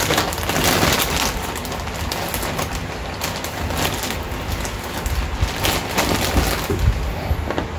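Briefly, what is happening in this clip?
Clear plastic bag of jigsaw puzzle pieces crinkling as it is handled and folded over.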